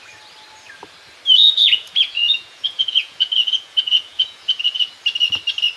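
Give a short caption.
Male Narcissus flycatcher singing: a long run of quickly repeated clear whistled notes.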